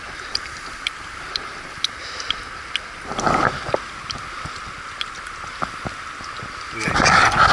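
Steady rush of a river flowing over a stony bed, with faint scattered clicks. About seven seconds in, a loud rough noise takes over.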